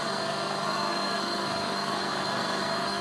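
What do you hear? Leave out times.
Amphibious boat's engine running steadily as it drives on its wheels over a dirt track, with an even hum and a high whine that hold constant.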